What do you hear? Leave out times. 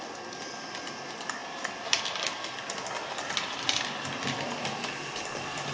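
Model Class 105 DMU running along the layout track.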